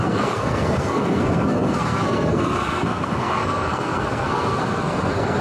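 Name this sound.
electric dirt bike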